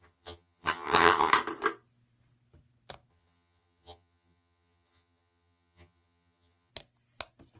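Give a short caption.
Glossy green store-bought slime being squeezed, poked and stretched by hand, giving scattered wet clicks and pops.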